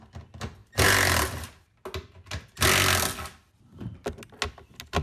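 A cordless power driver with a 10 mm socket spinning out the bolts of a Sea-Doo Spark's rear handle, in two short bursts about a second and three seconds in. Small clicks and rattles come between the bursts.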